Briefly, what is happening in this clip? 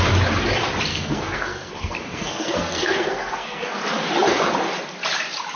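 Paddle strokes in still water.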